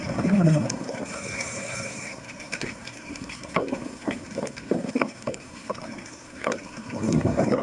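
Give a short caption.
Scuba diver breathing through a regulator underwater: a short hiss as each breath is drawn.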